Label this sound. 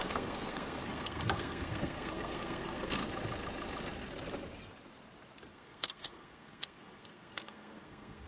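vehicle engine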